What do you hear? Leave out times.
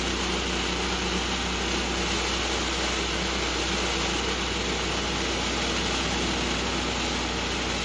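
Woodland Mills HM126 portable bandsaw mill running steadily, its small gasoline engine driving the band blade as it cuts lengthwise through a log.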